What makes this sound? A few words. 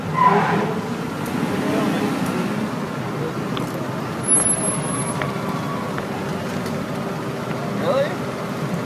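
vehicle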